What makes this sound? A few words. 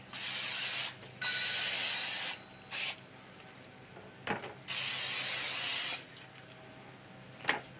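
cooking spray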